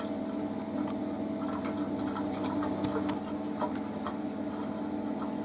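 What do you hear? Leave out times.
Running reef aquarium: a steady hum from its pump under water trickling and dripping.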